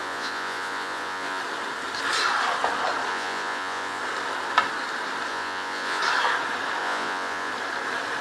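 Rice cooking in jaggery syrup in a pot on a high flame, sizzling and bubbling steadily, with a spoon stirring through it twice and one light tap of the spoon on the pot about four and a half seconds in.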